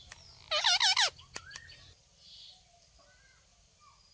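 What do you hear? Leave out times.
Indian ringneck parakeets (rose-ringed parakeets) calling: about five loud, harsh screeches.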